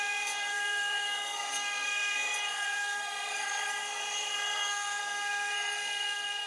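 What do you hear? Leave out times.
Surface grinder running with a steady whine from its wheel and spindle.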